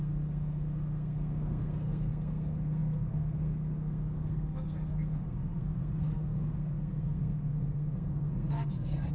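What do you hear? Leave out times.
Lamborghini's engine droning steadily while cruising, heard from inside the cabin, with road noise underneath.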